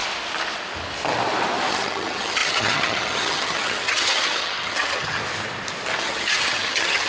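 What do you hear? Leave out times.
Ice hockey play.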